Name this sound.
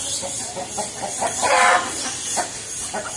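chicken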